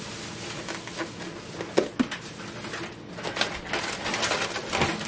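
Aluminium foil crinkling and rustling as a hand digs into a foil wrap, with a couple of sharper clicks about one and a half seconds in and the crackle getting busier toward the end.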